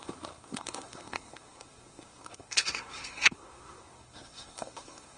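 Nylon backpack rustling and clicking as a cat noses at it and a hand handles it, with a louder rustling scrape and two sharp clicks about two and a half seconds in.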